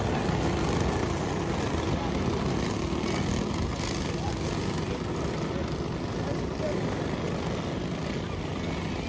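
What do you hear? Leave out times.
A pack of racing go-karts running on an oval track, their engines buzzing continuously.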